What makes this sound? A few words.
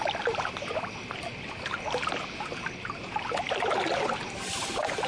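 wading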